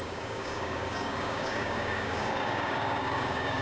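A steady low hum of room background, growing slightly louder toward the end, with faint soft rustles as a wet paper sheet mask is peeled off the face.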